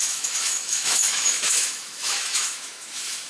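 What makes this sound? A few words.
zipper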